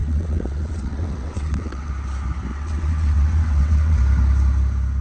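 Mercedes-AMG G65's twin-turbo V12 idling steadily with a deep low hum, growing a little louder midway.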